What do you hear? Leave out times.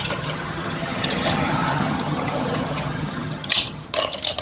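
A treat ball with dry treats inside rattling and clicking as a dog noses it around on concrete, in irregular bursts of sharp clatter.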